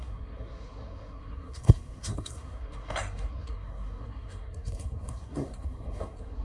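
A steady low hum with a sharp thump about one and a half seconds in, followed by a few lighter knocks and clicks.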